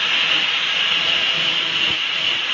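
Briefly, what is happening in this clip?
Handheld angle grinder grinding the steel blade of an old machete, a steady high-pitched grinding that does not let up.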